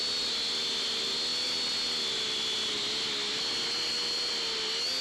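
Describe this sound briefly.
Small camera quadcopter's motors and propellers whining, heard from the drone's own onboard camera, with the pitch wavering and dipping as the throttle shifts.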